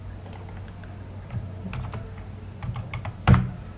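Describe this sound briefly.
Typing on a computer keyboard.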